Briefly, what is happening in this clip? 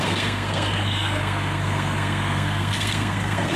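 Caterpillar E70 tracked excavator's diesel engine running steadily, with several louder spells of the bucket scraping and dragging gravel across the road surface.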